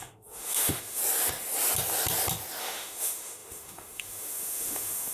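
A jacket's cloth and shiny lining rustling as it is handled and turned over on a cloth-covered table, with a few light knocks in the first couple of seconds, then a soft steady hiss that grows towards the end.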